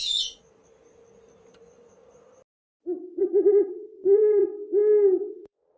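Eurasian eagle-owl hooting: a quick run of short low hoots, then two longer hoots. Before the hoots, near the start, there is one brief high-pitched call.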